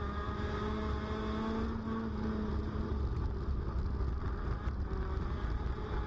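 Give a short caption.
Dirt track race car's engine heard from inside the car as it laps the oval, its note climbing as it speeds up and falling back as it slows, over a steady low rumble.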